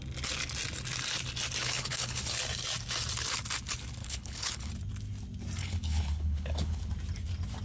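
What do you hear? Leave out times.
Small plastic masala sachets being torn open and shaken out, with irregular crinkling and crackling. A faint low steady hum runs underneath.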